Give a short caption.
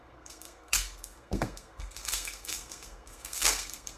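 Foil wrapper of a trading-card pack being opened and crinkled in the hands, in irregular crackling rustles.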